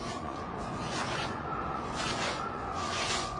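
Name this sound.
wind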